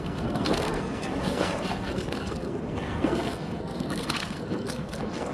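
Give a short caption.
Steady rush of river water with wind buffeting the microphone, broken by a few short, sharp knocks.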